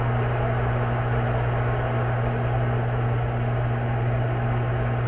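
Steady stadium crowd noise, an even wash of many voices with no single sound standing out, over a constant low hum.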